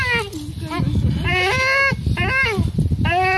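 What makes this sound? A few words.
dog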